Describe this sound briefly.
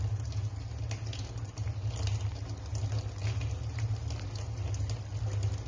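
Tap water running into a sink with uneven splashing as taro leaves are rinsed and rubbed under the stream. A steady low rumble runs underneath and is the strongest part of the sound.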